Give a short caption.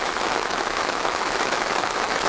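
Steady rain falling on trees, an even, unbroken hiss of drops with no change in strength.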